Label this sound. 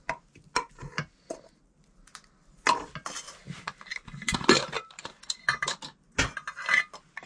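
kitchen utensils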